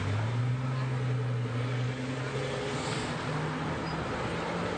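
Pagani Huayra Roadster's twin-turbo V12 pulling away at low revs in traffic. The engine note rises just after the start, holds steady, then climbs again a little past halfway.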